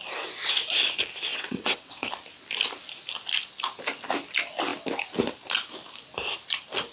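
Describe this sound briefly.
Close-miked eating: two people biting and chewing fried chicken and raw cucumber slices, with frequent wet crunches and smacks at an uneven pace.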